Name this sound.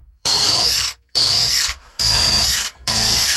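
cordless drill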